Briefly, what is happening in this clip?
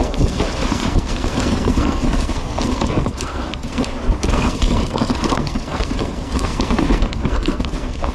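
Mountain bike riding over a dirt trail: tyres rolling and the bike rattling and clattering irregularly over bumps, over a constant low rumble.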